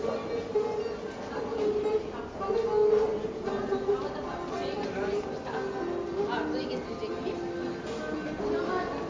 Levent metro station, a week of transit, monday morning - Levent metro station, a week of transit, friday morning
She is there to remind you of the unchangeable pace of the organism of Istanbul. In the metropolitan underground, what surprise would you expect? I decide not to take the metro in the afternoon, I will walk home, get lost and listen elsewhere instead.
1 October 2010, 09:48